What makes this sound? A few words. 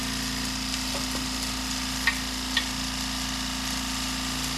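air compressor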